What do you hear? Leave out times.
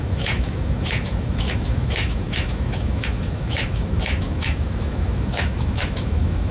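Grooming scissors snipping the hair on an old Schnauzer's face and head.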